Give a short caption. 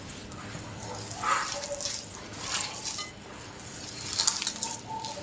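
A hand squishing and kneading a wet mixture of grated potato, flour and egg in a glass bowl: soft, irregular squelches and crackles.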